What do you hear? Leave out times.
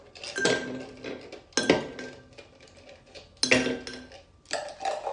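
Ice cubes poured into a tall drinking glass, clinking against the glass in about six separate bursts.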